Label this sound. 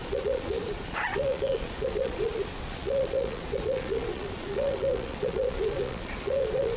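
bird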